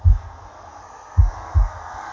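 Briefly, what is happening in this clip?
Heartbeat sound on a soundtrack.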